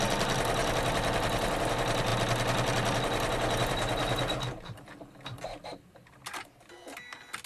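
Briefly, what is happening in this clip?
Embroidery machine stitching a placement line on a hooped quilt block.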